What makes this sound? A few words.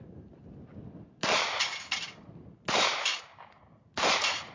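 gunshot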